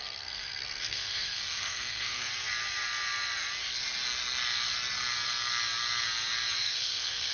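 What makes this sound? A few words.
angle grinder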